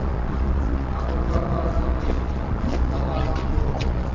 Independence Place, Minsk, Belarus, at the church
2 August